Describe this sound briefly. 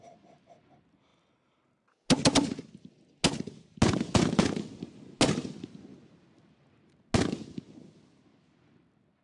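Super Wave 4-inch canister shells firing and bursting overhead: loud, sharp bangs in quick clusters of several at a time, each trailing off in echo, with short lulls between clusters.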